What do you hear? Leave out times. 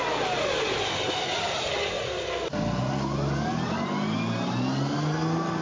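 CVR(T) light tracked armoured vehicle's engine driving past on the road, its pitch rising and falling again and again as it accelerates and changes gear.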